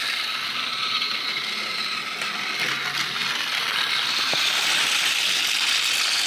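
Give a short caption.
Battery-powered TrackMaster Whiff toy engine running on plastic track, its small motor and gears whirring steadily.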